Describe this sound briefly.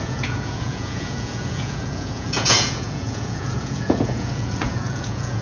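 Steady low hum of bakery kitchen machinery.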